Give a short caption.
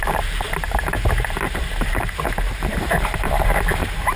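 Wind rumbling on an action camera's microphone on a windsurf rig, with irregular slaps and splashes of water as the board rides through whitewater on a wave.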